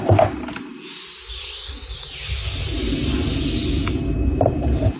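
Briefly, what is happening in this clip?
Handling noise from an aluminium-cased pocket Geiger counter being picked up and moved on a table.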